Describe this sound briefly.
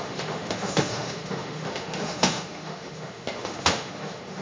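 Boxing gloves striking a hanging heavy bag.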